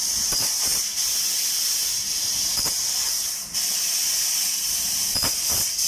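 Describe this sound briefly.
6000 W IPG fiber laser cutting 5 mm aluminium sheet.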